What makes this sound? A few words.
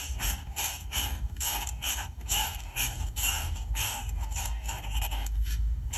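marker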